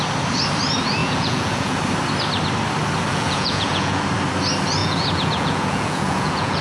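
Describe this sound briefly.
Steady rumble of road traffic, with birds chirping over it in short, high notes that come in scattered clusters.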